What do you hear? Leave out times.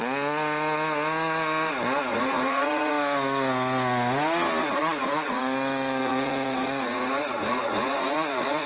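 Home-assembled chainsaw running hard while cutting into the trunk of a johar tree. The engine pitch keeps sagging and recovering as the bar loads up in the cut.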